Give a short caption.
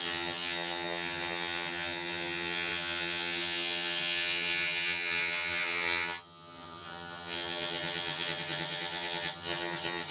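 Wood lathe running with a steady hum while a turning tool cuts into the centre of a spinning spalted ash blank, a scraping, rasping cut.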